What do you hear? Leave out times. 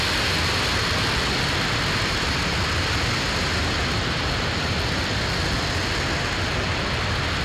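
Aerojet Rocketdyne RS-25 liquid-hydrogen/liquid-oxygen rocket engine running steadily in a long hot-fire test. It makes a loud, even roar that does not let up, with a thin high whistle held on top.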